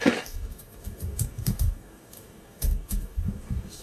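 Typing on a computer keyboard: two short runs of keystrokes, with mouse clicks.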